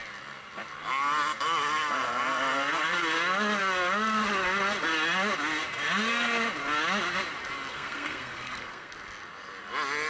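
Motocross bike engine being ridden hard, heard from a camera mounted on the bike: revs repeatedly climb and drop as the throttle is worked and gears change. It eases into a quieter stretch past the middle, then pulls hard again near the end.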